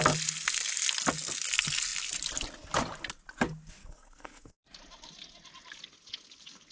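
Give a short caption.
Water from a hose splashing onto an animal-skin bag as it is rinsed, in two spells.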